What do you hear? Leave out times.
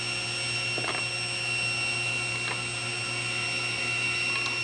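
Table saw running with a steady motor tone and making three crosscuts through walnut for angled mallet heads.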